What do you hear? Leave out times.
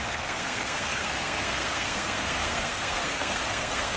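Fountain jets splashing into a tiled basin.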